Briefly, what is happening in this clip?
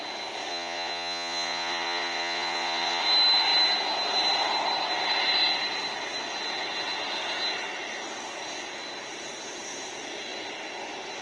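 Boeing 767's twin General Electric CF6-80C2 turbofans at taxi power.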